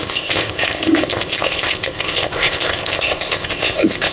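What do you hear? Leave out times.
Gaddi dog puppies shifting about in dirt and dry straw: quiet crackling and scattered clicks.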